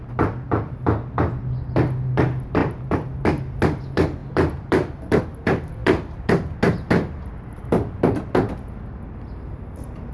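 Hammer blows struck in a steady rhythm, about three to four a second, stopping about nine seconds in. A steady low hum from a motor runs under the first half.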